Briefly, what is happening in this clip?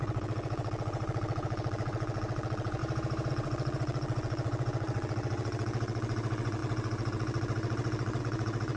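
Engine of a motorized outrigger boat (bangka) running steadily under way, a loud even chugging hum.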